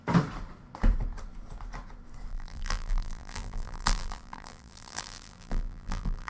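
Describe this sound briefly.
A sealed trading-card box and its packs being cut and torn open by hand: irregular crinkling and tearing of plastic pack wrappers, with sharp snaps and clicks of cardboard and cards.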